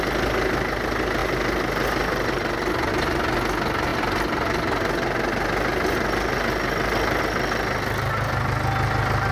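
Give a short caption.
Mahindra 475 tractor's diesel engine running steadily and loud, heard close to the engine bay while the tractor is driven through mud.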